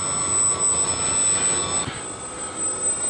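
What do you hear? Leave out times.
Electric RC plane with two small brushless motors driving 8x3.8 pusher propellers, whining steadily as it flies overhead.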